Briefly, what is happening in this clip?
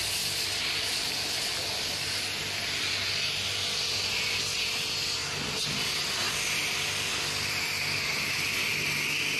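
Jet of water from a pressure-washer pump hissing steadily against a split AC outdoor unit's condenser coil, washing dirt out of the choked fins. A steady low hum runs underneath.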